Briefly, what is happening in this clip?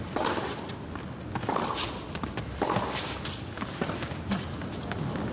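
Tennis rally.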